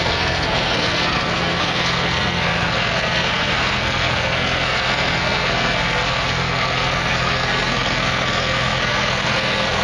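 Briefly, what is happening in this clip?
Old tractors' engines running at low speed as several vintage tractors drive past one after another, one of them a red Farmall Diesel. The engine sound is steady.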